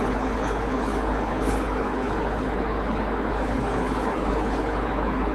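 Airbrush hissing steadily as it sprays, over the steady hum of an air compressor motor running.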